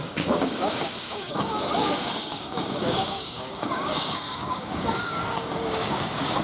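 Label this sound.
steam locomotive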